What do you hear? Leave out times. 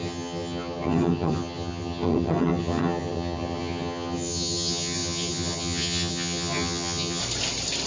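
Running water with splashing: a quiet low hum for about half the time.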